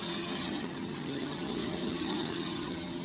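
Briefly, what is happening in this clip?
Monster truck engines revving hard as the trucks spin donuts on the arena dirt, the engine note rising and falling.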